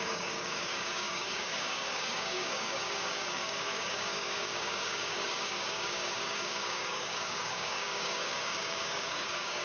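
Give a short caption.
A sawmill bandsaw running steadily, its blade cutting lengthwise through a hard teak beam.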